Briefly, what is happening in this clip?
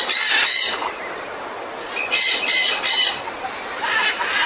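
Several birds calling: short chirps and downward-sliding whistles repeating throughout.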